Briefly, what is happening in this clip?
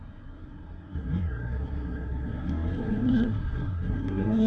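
Kawasaki Ninja 1000's inline-four engine pulling away from low revs and accelerating through the gears.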